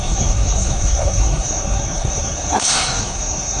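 Golf tee shot: a single sharp crack of the club head striking the ball just under three seconds in, over a steady high-pitched drone of insects.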